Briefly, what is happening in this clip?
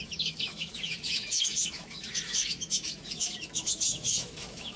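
Baby chicks peeping continuously: many short, high-pitched peeps overlapping, with a faint steady low hum underneath.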